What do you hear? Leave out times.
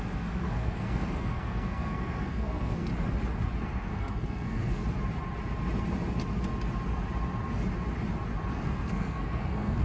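Steady road and engine noise from inside a moving car, mostly a low rumble with a faint steady whine over it.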